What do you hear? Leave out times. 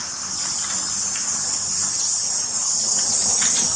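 A steady, high-pitched chorus of insects, with scattered short rustles and clicks throughout.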